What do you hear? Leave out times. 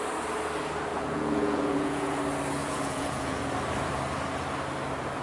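Motor traffic.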